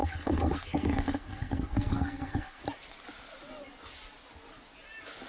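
A quick run of irregular knocks and thumps over a steady low hum, stopping about two and a half seconds in and leaving only faint background.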